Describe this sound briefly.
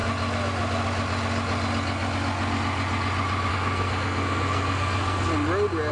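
Ford Super Duty pickup's turbo-diesel engine idling steadily.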